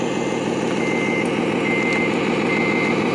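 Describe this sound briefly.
An RC MAN truck's simulated diesel engine running steadily under load, with a reversing beeper sounding at an even pace.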